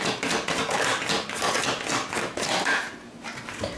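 A tarot deck shuffled by hand: a quick, irregular run of card clicks and slaps, with cards slipping out and landing on the table. The shuffling stops about three seconds in.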